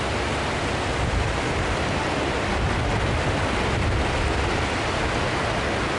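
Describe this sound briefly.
Sea surf: a steady rushing wash of water that rises and falls slightly.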